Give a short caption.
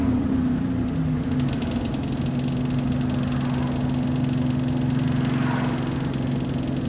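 Bus engine heard from inside the bus, idling steadily in slow traffic.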